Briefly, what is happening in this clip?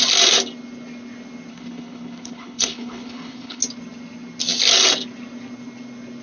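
Sharp clicks of a small 12 V relay on a remote-controlled breadboard circuit switching, in two sets.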